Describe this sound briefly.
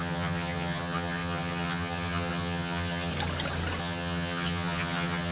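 A small woodland creek trickling steadily.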